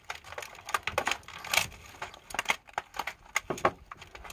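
Old scissors cutting and crinkling plastic packaging, a run of irregular snips, clicks and crackles.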